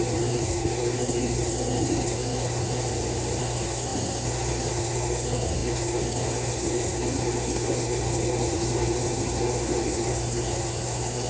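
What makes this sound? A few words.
lathe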